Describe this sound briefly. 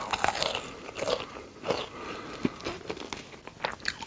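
Crunchy biting and chewing of food, with irregular sharp crackles and no talking.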